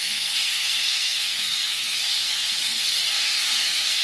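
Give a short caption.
Steam locomotive standing at the platform and blowing off steam.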